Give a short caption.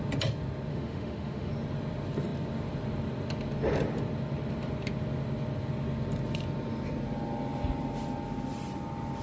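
Steady electrical hum from a switched-on power amplifier on the bench.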